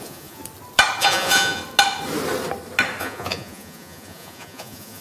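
A spoon and a steel bowl clank sharply against a metal cooking pot about five times, each clank ringing briefly, with a short scrape between them, as browned flour is knocked out of the bowl into a pot of onions.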